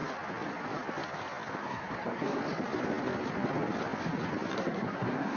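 Wind buffeting the microphone in a steady rush, with the rustle of a nylon rain coat flapping against it.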